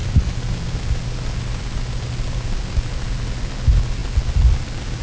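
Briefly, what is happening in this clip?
Steady low electrical hum and hiss.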